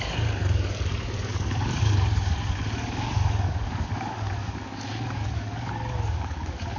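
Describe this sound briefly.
A motorcycle engine running in the street, under a heavy, uneven low rumble on the microphone.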